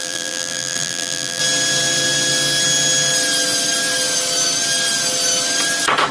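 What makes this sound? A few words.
wood pieces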